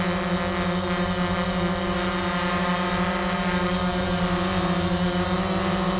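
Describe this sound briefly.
Small quadcopter drone's propellers and motors humming steadily as it hovers and moves slowly, one even, high buzzing hum with no breaks.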